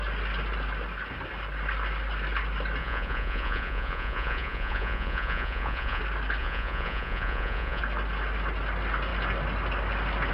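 Steady low-level hiss over a constant deep hum, the background noise of a security camera's microphone, with no distinct event standing out.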